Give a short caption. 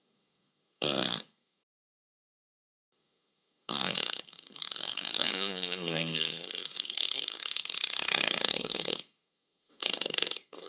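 Fart sounds: two short ones.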